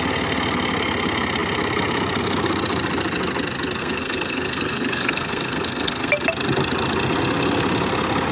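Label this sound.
tractor engine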